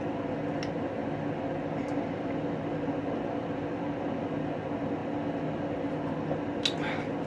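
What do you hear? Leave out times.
Steady hum of a running household appliance.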